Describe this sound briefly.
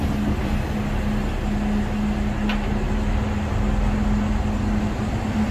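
Kanto Railway diesel railcar heard from the driver's cab, pulling away from a stop.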